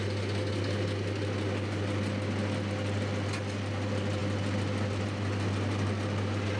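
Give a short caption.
Diesel injection-pump test bench running steadily, its drive turning an inline injection pump, with a strong, even hum.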